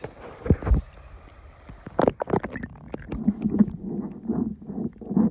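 Creek water heard through a phone's microphone held under water: a muffled, low sound of moving water, with several sharp knocks around one and two seconds in as the phone is handled.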